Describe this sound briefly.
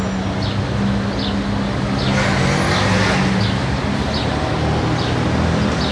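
Indian city street traffic: a steady hum of idling and moving engines.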